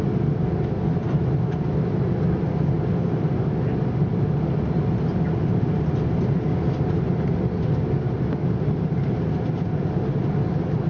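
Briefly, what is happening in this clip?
Cabin noise of an Airbus A330-300 on the ground, heard from inside over the wing: a steady low rumble from its Rolls-Royce Trent 700 engines at taxi power, with a faint steady tone above it.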